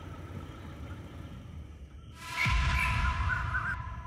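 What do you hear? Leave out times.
Heavy truck engine running steadily.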